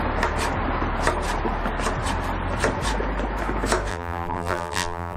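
Chef's knife cutting through fresh ginger onto a plastic cutting board: irregular light taps and clicks, about one or two a second, over a steady low background hum.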